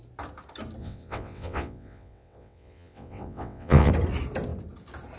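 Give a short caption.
Scattered metallic clicks and rattles of an M35A2 speedometer cable and its metal end fittings being handled and fed along the truck's frame.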